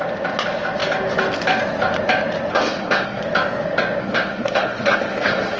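Stainless-steel wood pellet pizza oven burning: a steady hum from the pellet burner's small DC blower, turned down to low voltage, under a rapid run of sharp clicks, about three or four a second, with one sharper crack about half a second in.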